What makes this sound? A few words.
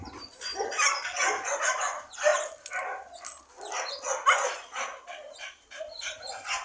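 dog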